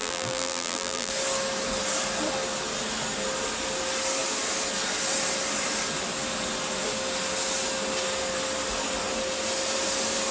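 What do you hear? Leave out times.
Vax Floormate hard-floor cleaner running steadily as it is worked over laminate flooring: a constant motor whine with one steady pitched tone.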